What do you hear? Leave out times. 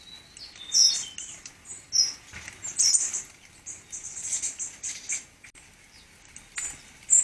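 Small garden songbirds giving thin, high-pitched calls.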